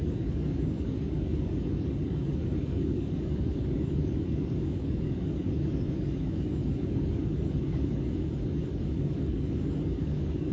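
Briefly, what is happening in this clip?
Steady low rumble of a jet airliner's cabin during descent: engine and airflow noise heard from a window seat.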